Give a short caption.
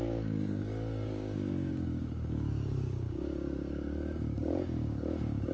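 Dirt bike engine running under load on a trail ride, its revs rising and falling over and over with the throttle.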